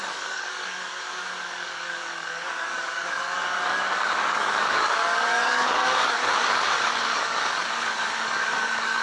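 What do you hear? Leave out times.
Yamaha R6 sportbike's inline-four engine heard onboard at a track day.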